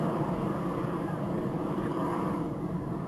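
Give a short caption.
Jet engine noise from a formation of Alpha Jets flying overhead, loud and steady.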